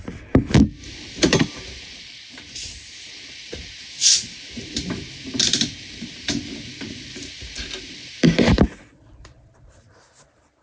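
Carbonation hissing steadily out of a plastic bottle of seltzer water as its screw cap is twisted open, stopping abruptly about nine seconds in. Several knocks and thumps of the bottle and phone being handled on a wooden table go with it, the loudest about half a second in and just before the hiss stops.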